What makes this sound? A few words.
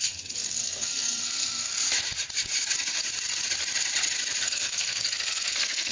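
toy train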